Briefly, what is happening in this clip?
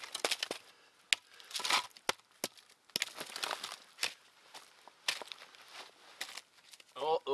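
Tomahawk chopping small pieces of kindling.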